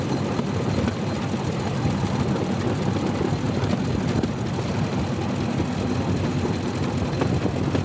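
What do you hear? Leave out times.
Bamboo train (norry) running along the rails: its small engine and the clatter of its wheels over the track.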